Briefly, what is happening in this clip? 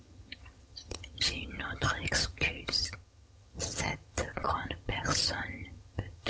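Close, soft whispering in French, phrase by phrase with short pauses between: a whispered reading aloud.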